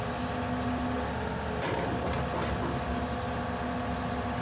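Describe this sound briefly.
Volvo EC380EL hydraulic excavator's six-cylinder diesel engine running steadily, with a whine from the hydraulics that shifts slightly in pitch as the boom and arm move.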